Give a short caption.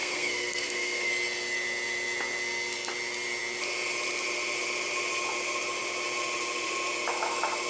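KitchenAid stand mixer running with its meat-grinder attachment, grinding strips of raw bacon: a steady high motor whine.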